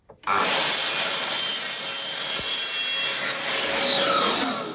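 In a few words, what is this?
miter saw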